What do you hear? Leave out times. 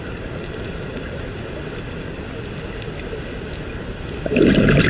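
Scuba diver breathing through a regulator underwater.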